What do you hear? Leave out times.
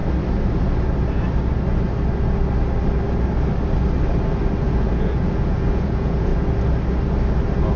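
Steady drone inside a lorry cab at motorway cruising speed: the diesel engine, tyres and wind, with a steady hum running under the noise.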